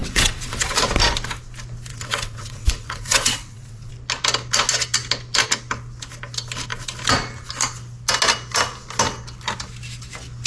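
Irregular small clicks and light clattering as a CPU cooler's screws and plastic fan are worked loose by hand, with a steady low hum underneath.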